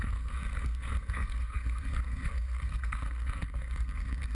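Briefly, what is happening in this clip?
Wind buffeting the microphone of a camera mounted on a mountain bike descending a rough track, a steady low rumble, with the bike and mount rattling and clattering over the bumpy ground.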